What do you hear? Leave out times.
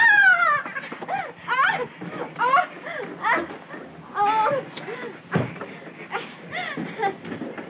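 A woman's repeated high-pitched cries and shrieks during a struggle. Each cry is short and arches up and down in pitch.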